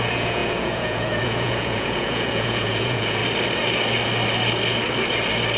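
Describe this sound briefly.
A steady low hum with a high-pitched whine over it, most likely the blooper video playing on the laptop.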